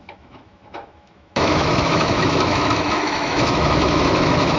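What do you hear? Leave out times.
Face mill cutting an F114 steel block on an HBM 45 milling machine: a steady machining noise from the spinning cutter and spindle.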